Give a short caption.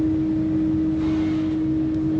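Steady drone of a ferry's engines, a constant hum over a low rumble, heard from on board.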